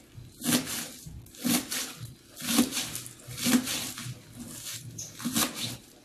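Knife chopping fresh mallow leaves on a plastic cutting board in sharp strokes, roughly one a second.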